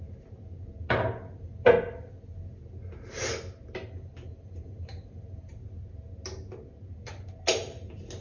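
Small handling sounds of a glass dropper bottle of face serum: a few light knocks and clicks as the dropper is taken out and handled, with a brief rustle midway, over a faint low room hum.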